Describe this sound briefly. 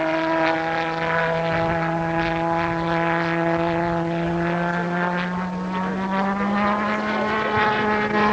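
Pulse-jet engine of a radio-controlled model aircraft buzzing steadily in flight: the low, rasping drone of the WW2 V1 'doodlebug' flying bomb. Its pitch sags slightly.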